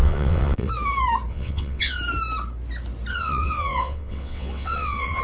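Pomeranian whining four times in high, thin calls, each sliding down in pitch over about half a second.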